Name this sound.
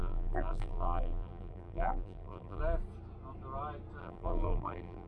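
speech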